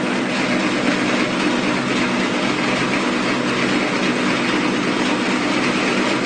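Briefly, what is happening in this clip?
Metal lathe running steadily with a spinning four-jaw chuck, its drive giving a constant hum, while the tool takes a light hand-fed cut to put a small radius in the corner of an R8 tooling blank under flowing coolant.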